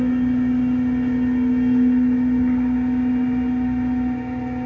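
Voron 2.4 3D printer's stepper motors whining at one steady pitch as the toolhead homes along the X axis at slow homing speed.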